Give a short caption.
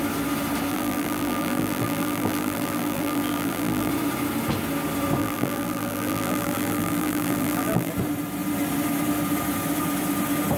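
Jumbo-roll toilet paper cutting machinery running steadily: a constant machine hum with dense small mechanical clicks.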